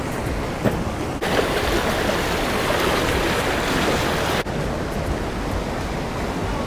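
Creek water rushing over shallow rapids, a steady noisy rush that abruptly grows louder and brighter about one and a half seconds in, then drops back just as suddenly about three seconds later.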